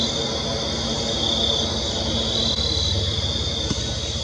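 Chorus of late-summer night insects trilling steadily at a high pitch, swelling and easing in stretches of about a second.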